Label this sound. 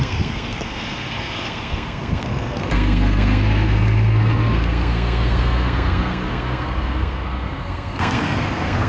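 traffic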